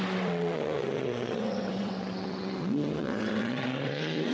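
Sports car engine revving: the revs sink over the first two seconds or so, then climb sharply twice in the second half.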